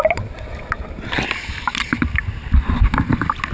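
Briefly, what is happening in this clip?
River water sloshing and lapping against a GoPro's waterproof housing held at the surface, with irregular small knocks and gurgles as the camera bobs.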